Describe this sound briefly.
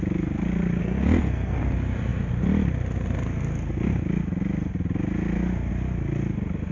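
Suzuki RMX450's single-cylinder four-stroke engine running up close under constantly changing throttle as the bike rides a dirt trail, rising and falling with each section. Rattle of the bike over the rough ground runs beneath.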